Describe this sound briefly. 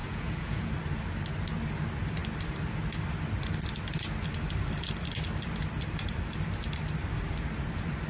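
Scattered sharp ticks and crackles.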